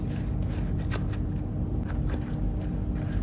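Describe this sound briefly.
Silicone pastry brush dabbing and spreading oil inside hollowed eggplant halves: faint soft clicks and wet crackles in quick, irregular succession.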